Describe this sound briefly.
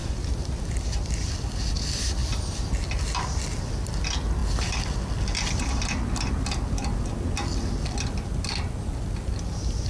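Hand tap in a T-handle tap wrench cutting 1/4-20 threads through a steel plate: faint, irregular small metallic clicks and ticks as the tap is turned, over a low steady hum.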